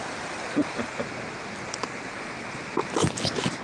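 Handling noise as a phone is moved about and an acoustic guitar is brought into playing position: a single knock just under a second in, then a quick cluster of sharp knocks and bumps about three seconds in, the loudest part.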